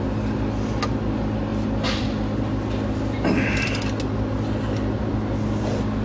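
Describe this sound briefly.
A wrench turns a Cummins ISX connecting-rod cap bolt through its final 60-degree angle after torquing: a few light metallic clicks.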